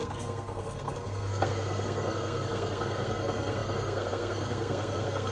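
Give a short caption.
Bench pillar drill running and boring holes through small steel angle brackets held in a drill-press vice.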